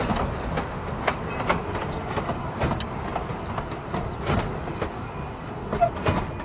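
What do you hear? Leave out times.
Baldwin 4-6-2 narrow-gauge steam locomotive working its train away.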